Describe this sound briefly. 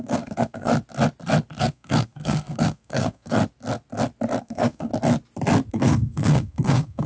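Fingers scratching and rubbing over the faceted resin drills of a finished diamond painting, in repeated short strokes.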